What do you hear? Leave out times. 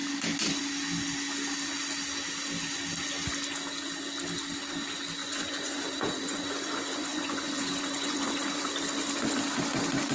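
Beef and whisked yogurt cooking in oil in a karahi, giving a steady sizzle as the yogurt's water cooks off.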